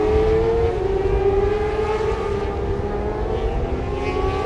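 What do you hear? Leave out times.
Several 600cc supersport racing motorcycles running on track at once, their engines overlapping and repeatedly rising and falling in pitch as they accelerate and change gear.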